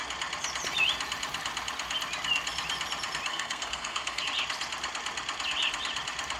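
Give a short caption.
Miniature model single-cylinder diesel engine running a small belt-driven water pump.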